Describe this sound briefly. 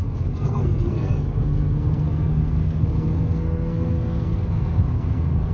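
Volkswagen car heard from inside the cabin while driving at a steady speed: a steady low engine and road drone.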